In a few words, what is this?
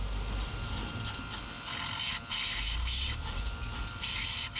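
truck engine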